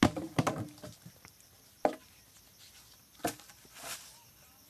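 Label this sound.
wood logs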